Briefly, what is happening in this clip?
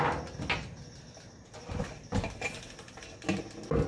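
Handling noise from a plastic bike helmet and a hot glue gun being worked on.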